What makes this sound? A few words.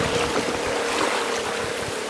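boat engine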